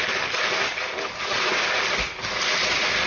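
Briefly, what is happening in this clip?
Packing paper crinkling and rustling as pieces of silver crockery are wrapped by hand.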